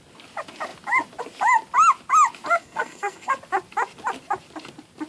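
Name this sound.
puppy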